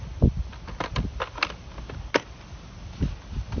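An EGO 56-volt battery pack being picked up and slid into a cordless chain saw: several sharp, irregularly spaced clicks and knocks.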